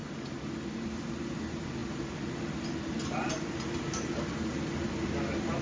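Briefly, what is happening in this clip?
Steady mechanical drone of a restaurant kitchen's running equipment, even and unchanging.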